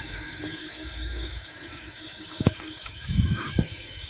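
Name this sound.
drone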